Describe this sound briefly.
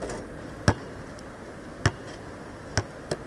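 Basketball hitting the hoop and bouncing on an outdoor asphalt court.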